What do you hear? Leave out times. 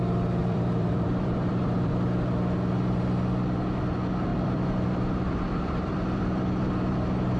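Pontiac Fiero's swapped-in supercharged 3800 V6 running at a steady engine speed while the car is driven, with road rumble underneath.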